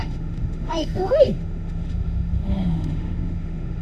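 Steady low rumble of a car heard from inside the cabin, with a few short words of women's speech over it.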